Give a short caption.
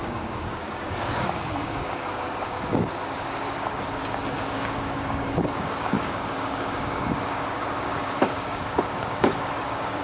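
Mobile crane's engine running steadily.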